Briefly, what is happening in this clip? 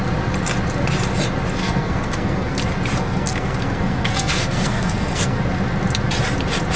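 Steady low hum and hiss inside a car cabin, with close, wet chewing and eating sounds.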